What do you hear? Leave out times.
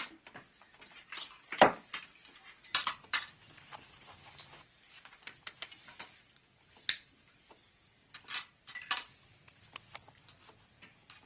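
Irregular clinks and scrapes of a spoon against a ceramic bowl and plate as mashed potatoes are scooped and piled.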